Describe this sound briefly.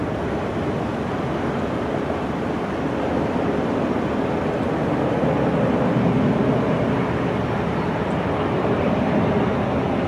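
Airbus A320-family twin-engine airliner on landing approach with its gear down, its jet engines making a steady rushing noise that grows louder as it nears.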